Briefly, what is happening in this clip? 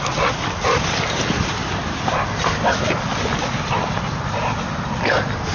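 Bullmastiff making short, scattered noises as she rolls and leaps in long grass.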